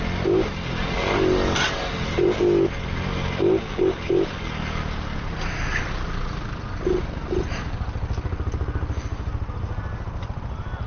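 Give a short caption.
Honda Biz 125's single-cylinder four-stroke engine running as the bike slows to a stop.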